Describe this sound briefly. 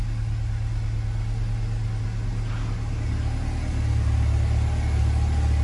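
A 2024 Chevrolet Corvette Stingray's 6.2-litre LT2 V8 idling with a steady, deep, low note. Its loudness rises and falls a little.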